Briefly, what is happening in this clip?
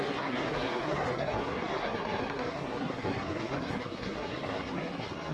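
Plow truck driving with its front plow blade pushing heavy wet slush: a loud, steady, dense rumble of engine, tyres, blade and snow, with wind on the hood-mounted camera.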